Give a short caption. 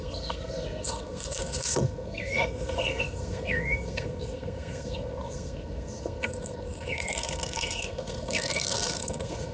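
BB gun shots.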